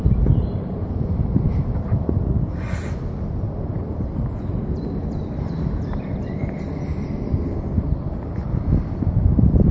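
Wind buffeting the microphone: an uneven low rumble throughout, with a brief hiss about three seconds in and a few faint chirps above it.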